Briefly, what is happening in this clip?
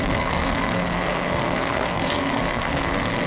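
Vehicle engine running and road noise inside the cab at steady highway speed, picked up by a dash cam's microphone: a loud, unchanging drone with a few steady whining tones.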